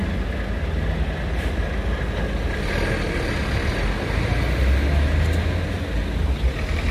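Steady low rumble of road vehicles, with a faint steady high tone running through it.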